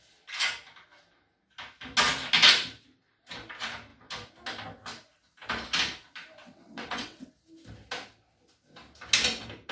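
Oven door's glass panel and metal frame being handled, giving a string of irregular knocks, clacks and short scrapes.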